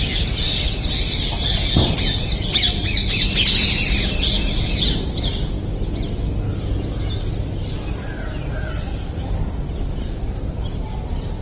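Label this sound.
birds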